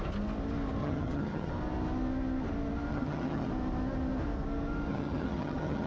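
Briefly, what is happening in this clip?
Rally car's Vauxhall 2.0-litre four-cylinder race engine at full stage pace, its pitch climbing under acceleration and dropping repeatedly through gear changes and braking, over constant tyre and road noise.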